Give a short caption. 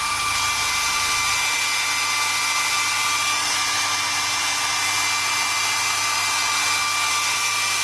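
Hand-held hair dryer running steadily, a constant high whine over the rush of air, blown over freshly airbrushed paint on a plastic model to dry it.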